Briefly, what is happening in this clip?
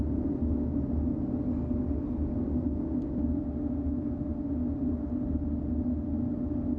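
Ship's machinery running.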